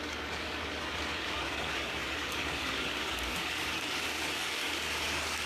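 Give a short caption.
Model railway locomotive hauling a rake of goods wagons along the track: a steady whir and rattle of the small motor and the wheels on the rails, growing a little louder as it passes close.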